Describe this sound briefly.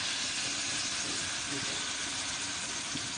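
Marinated beef sizzling in hot oil in a frying pan.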